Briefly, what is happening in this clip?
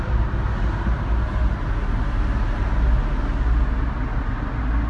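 Steady low rumble and rushing air inside a Toyota Camry's cabin, typical of the car idling with the climate fan blowing.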